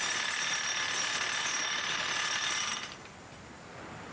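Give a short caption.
Power drill running steadily with a self-drilling anchor as its bit, cutting into a concrete ceiling, with a whine over the grinding.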